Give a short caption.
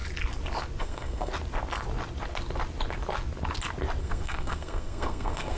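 Close-miked chewing and crunching of fried eggs with crisp, browned edges.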